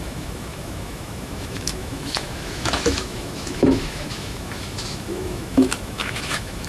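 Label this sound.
piping bag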